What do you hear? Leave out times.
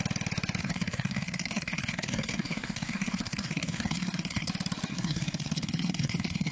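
Small step-through motorcycle engine running steadily under load as it pulls a hand-guided plow through the soil, with a few brief dips in level.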